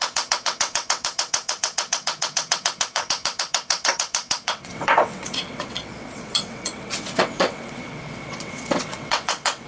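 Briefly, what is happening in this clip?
Light hammer blows on a steel drift punch, metal on metal, driving the shaft out of the cast-iron countershaft bracket of a 1927 South Bend lathe.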